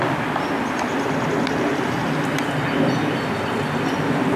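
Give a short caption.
Open-air background noise on a ball field, with a few faint clicks.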